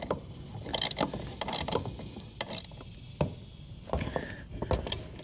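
Ratchet wrench clicking in short runs as a 10 mm nut is snugged down on a bracket bolt, followed by scattered single metallic clicks.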